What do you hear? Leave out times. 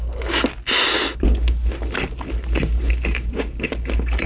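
Close-miked chewing and crunching of a crumbly streusel-topped bun: a steady run of small crackling, wet chewing clicks with a few sharper bites.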